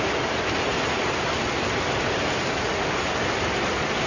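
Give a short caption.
Steady rain falling on plants and wet ground, an even, unbroken hiss.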